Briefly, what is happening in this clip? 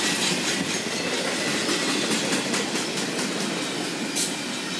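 Double-stack container freight cars rolling past: a steady rumble of steel wheels on rail.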